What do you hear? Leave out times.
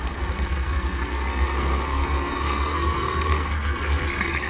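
Indoor go-kart motor running at speed around the track, its note rising and falling through the corners over a heavy low rumble.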